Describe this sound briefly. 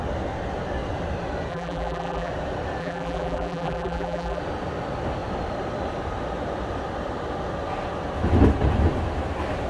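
Tokyu 5050 series motor car running, heard from inside.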